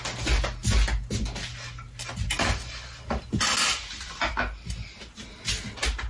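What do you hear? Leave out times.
Kitchen handling sounds: cookware and utensils being knocked, scraped and set down, a scattered series of clacks over a faint steady hum.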